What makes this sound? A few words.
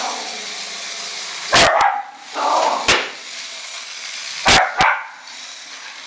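dog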